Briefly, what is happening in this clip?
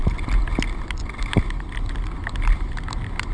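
Skis sliding through snow, a steady swishing with scattered clicks and knocks, under a constant low wind rumble on the helmet camera's microphone.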